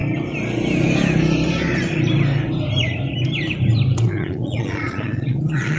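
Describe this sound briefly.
Crows cawing, mixed with the chirping of other birds, with many short calls throughout.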